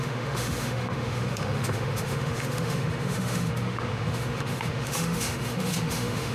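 Scored cardstock being folded and handled by hand: soft paper rustling with a few faint crackles and ticks, over a steady low hum.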